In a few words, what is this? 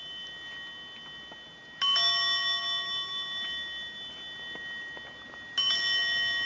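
bell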